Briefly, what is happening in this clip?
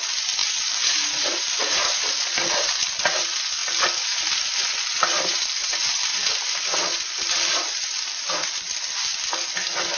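Fried rice and a freshly cracked egg sizzling in a hot skillet, with a steady frying hiss.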